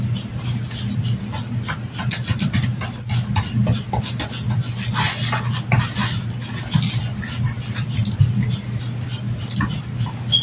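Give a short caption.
Paintbrush strokes scratching and swishing on a cardboard cutout, in short, uneven bursts, with a few brief high squeaks, over a steady low hum.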